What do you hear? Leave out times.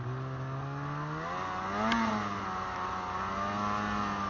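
Arctic Cat ZR 800 snowmobile's two-stroke twin engine under throttle.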